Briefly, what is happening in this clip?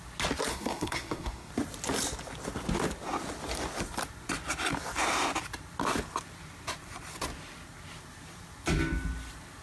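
Cardboard blaster boxes of trading cards being handled and set into a display box on a table: irregular taps, knocks and scrapes in clusters.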